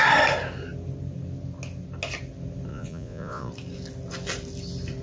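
Person eating hot instant ramen noodles with a fork: a loud slurp right at the start, then quieter chewing with a few small clicks.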